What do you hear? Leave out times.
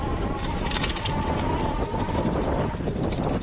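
Wind buffeting the microphone and the rumble of an ENGWE X24 e-bike riding over rough offroad ground.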